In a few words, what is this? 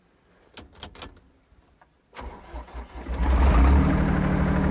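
tractor engine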